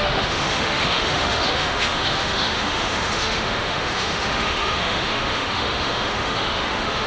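Steady, loud outdoor rumble and rush, city traffic or wind noise, with a few faint short bird chirps over it.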